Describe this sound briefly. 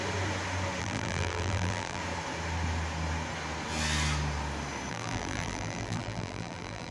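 Greater Anglia Stadler FLIRT electric multiple unit running into the platform and slowing to a stop. Its traction motors give a hum that slowly falls in pitch over wheel and rail noise.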